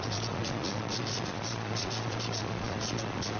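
Felt-tip marker writing on paper: a faint run of short scratching strokes, several a second, as characters are drawn.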